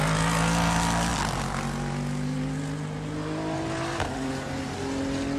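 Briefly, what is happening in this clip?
Car engine accelerating hard through the gears, its pitch climbing and dropping back at each shift, over and over.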